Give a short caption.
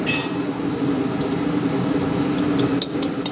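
Metal spatula scraping and clicking against a steel wok as a shredded cabbage mixture is stir-fried, with irregular sharp clinks over a steady hum.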